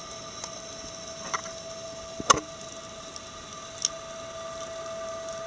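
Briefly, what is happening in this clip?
Underwater ambience at a reef: a steady even hum with scattered sharp clicks and knocks.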